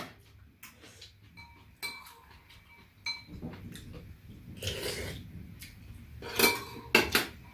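Metal spoon and chopsticks clinking and scraping against bowls while eating soup: scattered light taps, a few short ringing clinks, and louder clatters about four and a half seconds in and near the end.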